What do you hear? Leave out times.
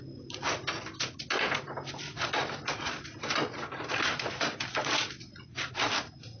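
Irregular metallic clicks, knocks and short scrapes of parts and tools being handled while refitting the rear wheel of a Honda Wave motorcycle at the axle and brake.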